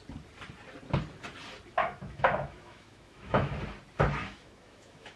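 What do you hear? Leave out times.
A run of irregular knocks and clunks, about seven of them, as kitchen things are handled and set down, a cupboard door among them.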